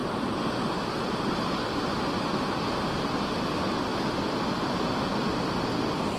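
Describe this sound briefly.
Ocean surf breaking on a beach: a steady wash of noise with no distinct single crashes, its tone changing abruptly a few times.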